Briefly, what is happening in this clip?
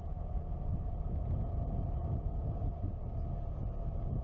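Motorcycle engine running steadily while riding, with wind and road noise on the microphone.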